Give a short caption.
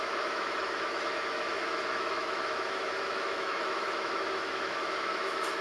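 Benchtop milling machine running steadily.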